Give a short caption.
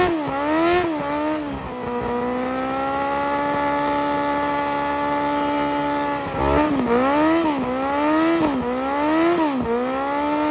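Kawasaki ZX-9R's inline-four engine revving hard through a burnout with the rear tyre spinning.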